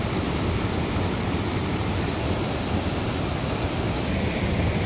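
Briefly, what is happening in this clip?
River water pouring over a low concrete weir, a steady rushing splash of falling sheets of water hitting rock and pooled water below.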